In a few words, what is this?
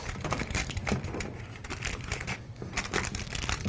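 aluminium foil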